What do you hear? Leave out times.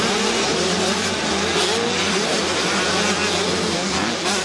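A pack of motocross bikes racing, many engines revving up and down together as the riders accelerate through the corners.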